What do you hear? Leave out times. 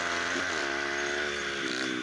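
Dirt bike engine heard on board while riding, its pitch rising and falling again and again as the rider opens and eases off the throttle through the gears, over a steady rushing hiss.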